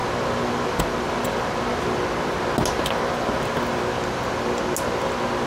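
Small sharp clicks of a hand tool and metal contact against a plastic Anderson Powerpole housing as a contact is pushed in: one about half a second in, a louder double click near the middle, and one more near the end, over a faint steady hum.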